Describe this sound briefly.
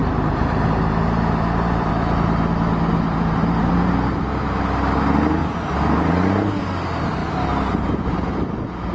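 Big diesel truck engine running steadily.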